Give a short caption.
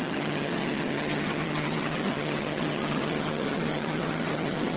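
Steady rush of river water spilling over a low mill dam and running over rocks: a constant, even hiss.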